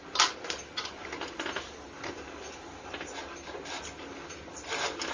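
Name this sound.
sewing machine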